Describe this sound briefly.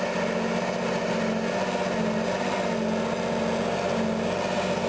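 John Deere 8530 tractor's six-cylinder diesel engine running steadily under load while pulling a subsoiler through the ground.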